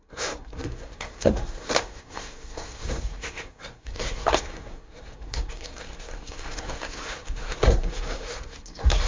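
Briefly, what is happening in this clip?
A 2022 Panini Select football hobby box being torn open, with crinkling of wrapping and cardboard and sharp rustles and knocks as its foil packs are pulled out and stacked.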